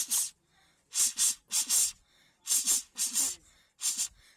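A boy's mouth-made imitation of a train releasing air before it starts: a run of short, sharp hisses, mostly in quick pairs.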